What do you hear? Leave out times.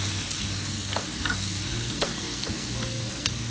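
Sliced pork, onion and garlic sizzling in oil in a nonstick wok, stirred with a wooden spatula that knocks and scrapes against the pan at irregular intervals.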